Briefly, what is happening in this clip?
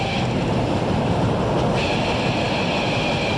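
Bobsled-style cars of a spinning amusement ride running on their circular track with a loud, steady, train-like rumble.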